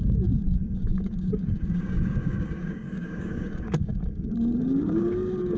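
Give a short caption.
Engine of a moving vehicle running under way, its pitch climbing several times as it accelerates, over a constant rumble of wind and road noise.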